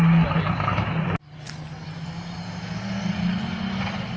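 Audi Quattro S1 E2 rally car's turbocharged five-cylinder engine running loud under power, fading a little, then cut off abruptly. After the cut it is heard again far off, growing slowly louder with its note rising a little as it approaches.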